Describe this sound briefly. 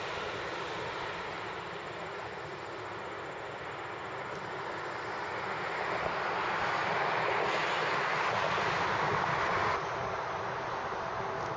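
Jet airliner engines in a steady, loud roar as the aircraft move on and just above the runway.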